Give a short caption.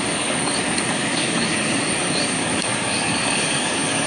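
Boeing 787-8 airliner's jet engines running at low power as it taxis slowly on a wet runway.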